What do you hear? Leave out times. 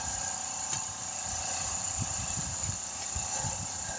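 A machine runs steadily with a constant hum.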